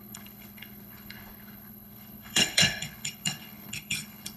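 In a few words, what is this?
fork and bowl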